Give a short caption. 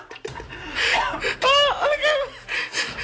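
People laughing in repeated bursts while a man gags and retches over a bin.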